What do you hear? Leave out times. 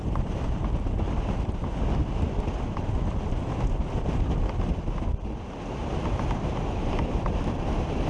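Heavy wind buffeting the microphone of a helmet-mounted camera on a fast downhill mountain-bike descent. Under it is a steady rumble of the tyres and the bike rattling over rocky and grassy ground.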